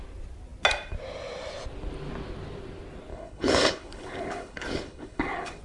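Close-miked fingers kneading and mixing rice on a steel plate, with a short metallic clink of a spoon against the dish about a second in. A sharp breath comes a little past the middle.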